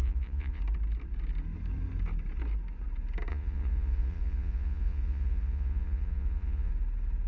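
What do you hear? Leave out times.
ATV engine running, heard from on board the quad as it rides a rough dirt trail, with a heavy low rumble, the engine speed rising and falling, and a few thumps from bumps in the trail.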